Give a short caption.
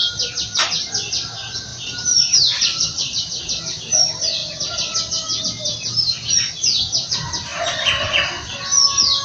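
Many small birds chirping continuously, with quick repeated downward-sweeping chirps.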